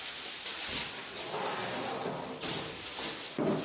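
Crinkling aluminium foil and scraping cardboard as a foil-lined cardboard box is handled and tipped up, with a thump near the end.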